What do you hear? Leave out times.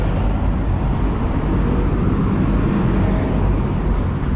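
Road traffic: vehicle engines humming over steady road noise.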